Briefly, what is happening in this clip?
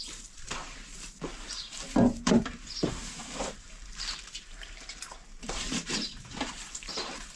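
Bread dough being kneaded by hand in a metal basin: irregular soft squishes and slaps.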